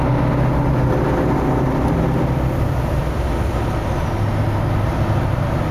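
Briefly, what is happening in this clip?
Scania V8 truck engine running at a steady cruise, its low note shifting in pitch a few times, with tyre and traffic noise, all echoing in a road tunnel.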